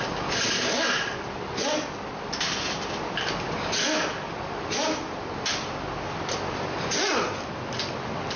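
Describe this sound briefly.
Pneumatic impact wrench firing in a long series of short bursts with air hiss, spinning the nuts off the crankcase of an air-cooled VW 1600 engine being torn down.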